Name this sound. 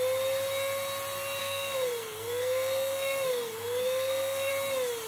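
balloon pump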